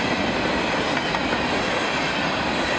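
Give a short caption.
Freight train of coal hopper cars rolling past, a steady loud rush of steel wheels on the rails.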